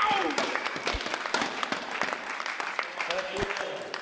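Audience applauding a winning point, the clapping slowly dying away.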